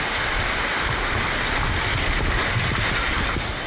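Surf washing up a sandy beach: a steady hiss of water, with uneven low rumbles of wind on the microphone.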